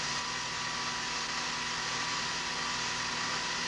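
A steady hum and hiss with a few faint steady tones, unchanged throughout.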